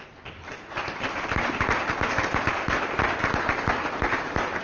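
Audience applauding, building up about a second in, with one nearby person's claps standing out sharply at about three a second.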